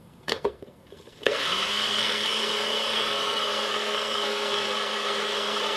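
NutriBullet blender: the cup clicks onto the base a couple of times, then about one and a half seconds in the motor starts and runs steadily, blending coconut flesh with coconut water.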